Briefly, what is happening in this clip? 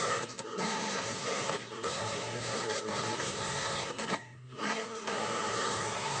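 Small electric motor spinning a wire wheel brush, a faint buzz with a scratchy hiss as a steel compass leg is held against the bristles. The pitch wavers and dips as the leg presses on the wheel, with a few short breaks.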